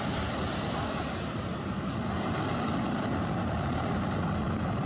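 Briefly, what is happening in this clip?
Turbofan engines of an Oman Air Boeing 737 landing: a loud, steady jet roar with a whine that shifts in pitch as it passes close and rolls down the runway.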